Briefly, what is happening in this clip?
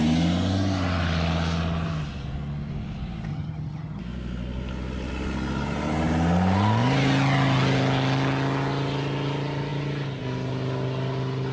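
Ford Ranger 3.2 five-cylinder turbodiesel running through a straight-through exhaust with only a chrome-tipped pipe and no muffler. The engine note climbs and holds steady several times as the truck accelerates, dropping back when the driver eases off.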